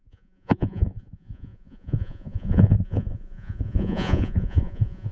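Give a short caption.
Clothing and gear rubbing and scraping against a body-worn camera as a player crouches and crawls through grass, with scattered sharp clicks and knocks.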